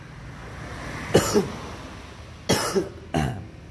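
A person coughing: a drawn breath, then a few short coughs in two bouts, one about one and a half seconds in and another near the end.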